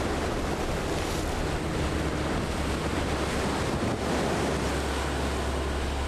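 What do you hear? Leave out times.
Wind buffeting the microphone over waves and boat wake.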